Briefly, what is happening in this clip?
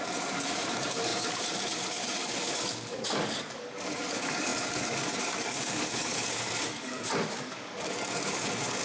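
Fully automatic chain link fence machine running, a continuous metallic clatter as it forms wire into the mesh.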